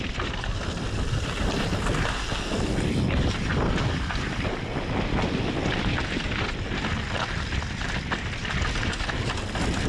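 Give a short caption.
Wind buffeting a helmet-mounted camera's microphone during a fast mountain-bike descent, with the tyres crunching over loose rock and gravel and the bike rattling with many short knocks over the bumps.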